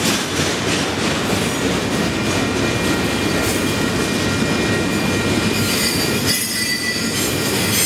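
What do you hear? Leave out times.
Rail train's cars loaded with long rails rolling past close by: steady wheel-on-rail noise, with high wheel squeal at times.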